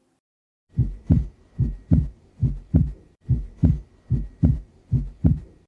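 Stethoscope recording of a heartbeat: six lub-dub pairs at about 75 beats a minute, starting about a second in. Each pair is the first heart sound (S1), then the second heart sound (S2), the closure of the aortic and pulmonary valves.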